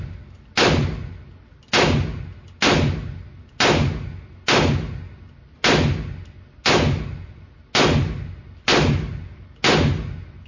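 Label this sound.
gunshot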